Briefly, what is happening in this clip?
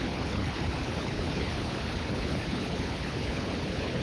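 Water released from Takizawa Dam gushing out of its outlet and crashing into the pool below: a loud, steady rush.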